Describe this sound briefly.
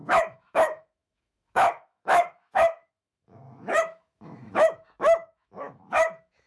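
Cavalier King Charles Spaniel barking in short, sharp, high-pitched barks, about thirteen in quick clusters of two or three. The barking is playful: the dog is play-bowing and bouncing.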